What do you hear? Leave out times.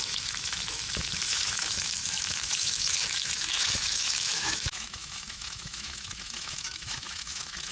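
Tofu pieces sizzling in hot oil in a cast iron skillet as they pan-fry until the surface crisps.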